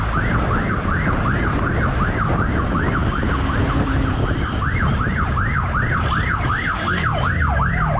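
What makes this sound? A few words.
police siren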